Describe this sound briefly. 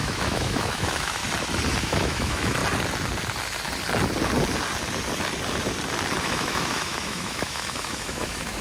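Rain falling on wet paving, a steady hiss, with several louder low rumbles that swell and fade along the way.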